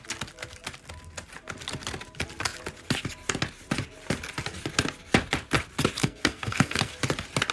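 Folded-paper dragon puppet tapping for ASMR: a fast, irregular run of crisp paper taps and clicks with some crinkling, denser and louder from about two and a half seconds in.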